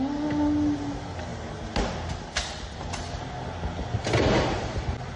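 Refrigerator being handled: a few sharp clicks and knocks, with a louder, heavier thump about four seconds in as a door is shut.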